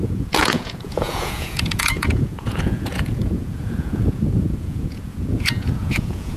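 Crosman 2240XL CO2 pellet pistol firing once with a sharp crack about half a second in. Metallic clicks follow as the single-shot bolt is worked to reload. Wind rumbles on the microphone throughout.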